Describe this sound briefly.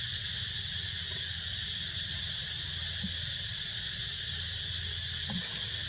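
Steady, high-pitched chorus of insects, a dense even buzz that never changes.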